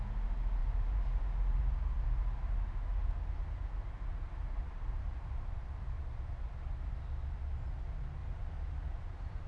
all the mornings of the ... - jul 24 2013 wednesday 07:08
Maribor, Slovenia, 24 July 2013